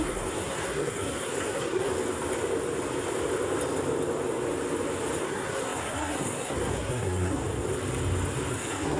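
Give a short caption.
A loud, steady rumbling noise from the dance's playback track, with no clear tune, lasting the whole stretch.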